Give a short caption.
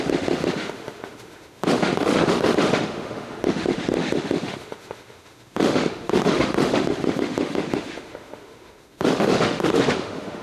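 A 30 mm fireworks cake firing, 180 shots in all.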